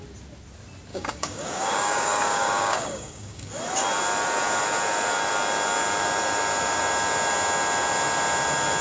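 Small electric nail polish dryer fan whirring: it spins up, rising in pitch, a little over half a second in, cuts off about two and a half seconds in, then starts again a second later and runs steadily.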